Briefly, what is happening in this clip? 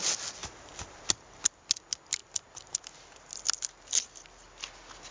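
Knife cutting small kindling sticks on a wooden stump: a run of sharp taps and knocks as the blade strikes through the wood into the block.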